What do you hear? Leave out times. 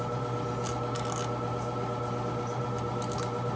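Scattered light metallic clicks and taps of screws being handled and set into the holes of a Harley timing cover, over a steady hum from a running furnace.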